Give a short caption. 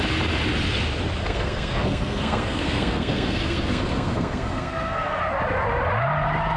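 Nissan Skyline R32's engine revving hard on track, its pitch climbing and dropping back again and again through the corners, with tyres squealing and skidding.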